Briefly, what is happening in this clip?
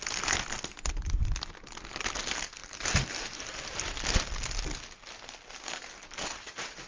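Clear plastic wrap crinkling as it is pulled and worked off a large wood-framed diamond-painting canvas, with a few dull bumps from handling the board.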